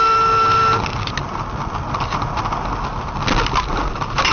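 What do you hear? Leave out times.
A car's dashcam audio as it loses control on a snowy road.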